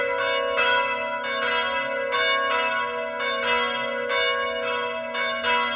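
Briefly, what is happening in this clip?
Church bells ringing: struck strokes that ring on and fade.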